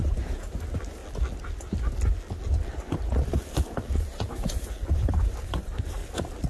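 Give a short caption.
A horse walking on a dirt trail through brush: a scatter of irregular hoof clicks and knocks over a low rumble.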